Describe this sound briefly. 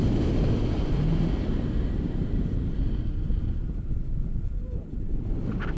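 Airflow buffeting the microphone of a handheld camera during a tandem paraglider flight.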